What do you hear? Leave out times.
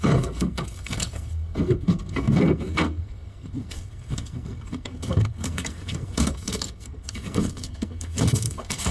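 Hands handling the plastic fittings inside a new refrigerator: the protective plastic film on the shelves rustles, and the plastic shelves and vegetable crisper drawer give irregular clicks and taps.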